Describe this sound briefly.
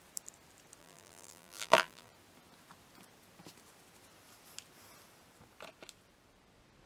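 Irregular sharp metal clicks and knocks as tools and parts of a power steering valve are handled and set down on a wooden workbench.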